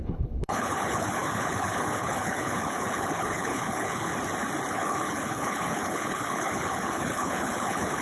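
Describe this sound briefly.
Spring water rushing out of a pool over a concrete outlet into a stream channel.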